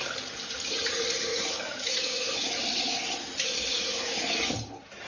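Cold water running steadily from a bathroom sink tap as the face is rinsed of alum after a shave; the water stops near the end.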